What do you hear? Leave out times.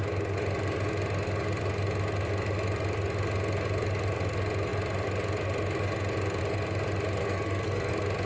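Cine film projector running.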